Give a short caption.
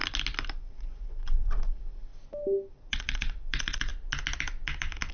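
Typing on an Alice-layout mechanical keyboard with a frosted acrylic case and acrylic plate, Jwick black linear switches, GMK keycaps and Durock stabilizers.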